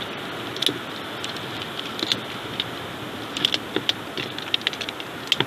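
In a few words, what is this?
nest sticks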